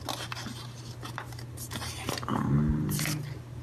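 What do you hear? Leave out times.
White paper packaging of a card bundle being pulled open by hand: scattered crisp paper crackles and small snaps of tearing, over a faint steady low hum.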